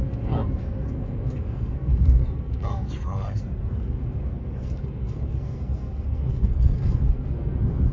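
Steady low rumble of a car's road and engine noise heard inside the cabin while driving, with a couple of brief bits of voice.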